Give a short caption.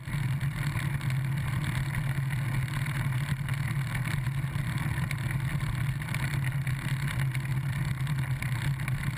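Steady, unbroken low rumble of travel noise, with a couple of brief dips in loudness.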